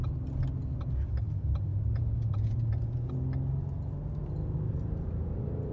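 Car engine and road noise heard from inside the cabin as the car gets under way: a steady low hum whose overtones rise slightly in pitch in the second half as it picks up speed. Scattered light clicks run through it.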